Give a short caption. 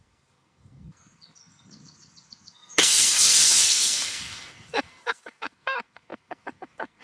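An air rifle shot bursts a pressurised can of expanding foam.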